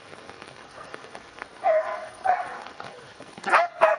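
A dog barking: two short barks about two seconds in, then three quick, sharp barks near the end.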